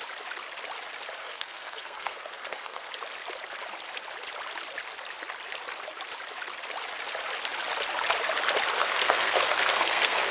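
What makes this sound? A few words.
water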